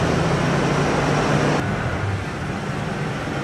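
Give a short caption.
1994 Ford F-150 engine being started.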